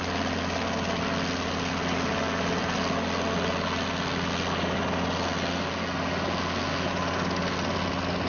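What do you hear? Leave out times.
Small two-bladed helicopter flying low, its engine and rotor running steadily with a loud, even rush.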